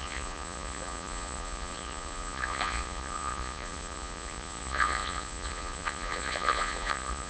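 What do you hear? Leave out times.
Scattered brief splashes and rustles from a hooked bass being played on the line at the water's edge, over a steady high insect buzz.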